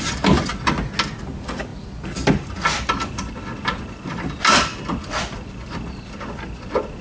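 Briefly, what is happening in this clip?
Scattered light clicks and taps of hand work: long steel bolts rattling in the fingers and tapping against the car's radiator support as they are set into their holes.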